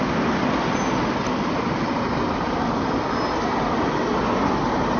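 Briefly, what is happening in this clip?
Road traffic.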